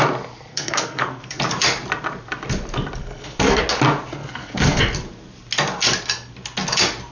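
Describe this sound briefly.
Hornady Lock-N-Load progressive reloading press worked by hand while .223 brass is sized and deprimed: many sharp metallic clicks and clinks of brass cases and press parts.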